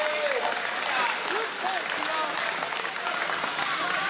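Spectators clapping, with scattered voices calling out among the applause, just after the referee signals ippon for a judo throw.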